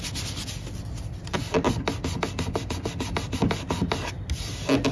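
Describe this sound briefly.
Paper towel and fingertip rubbing back and forth over an F5J glider's wing skin, a quick, scratchy run of strokes.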